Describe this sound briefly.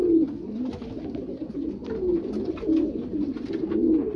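Racing pigeons cooing, an unbroken run of low, rolling coos.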